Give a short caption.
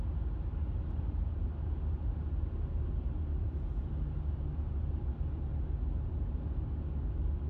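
Car cabin road noise at motorway speed: a steady low rumble of tyres and engine heard from inside the car.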